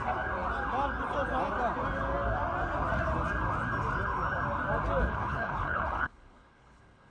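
Emergency vehicle siren sounding a fast yelp, rising and falling about three times a second, over the voices of a crowd. It cuts off suddenly near the end, leaving only faint background.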